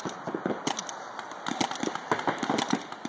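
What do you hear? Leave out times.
Paintball markers firing.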